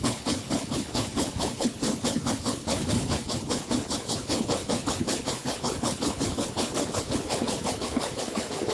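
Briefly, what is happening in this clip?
USATC S160 2-8-0 steam locomotive pulling away from a standstill.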